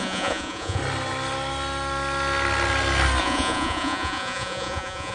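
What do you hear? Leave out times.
SAB Goblin Raw 700 Nitro radio-controlled helicopter in flight, its nitro engine and rotor running continuously with the pitch rising and falling as it manoeuvres.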